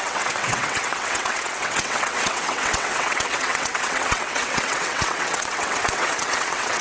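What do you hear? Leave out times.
Audience applauding, a steady round of many hands clapping.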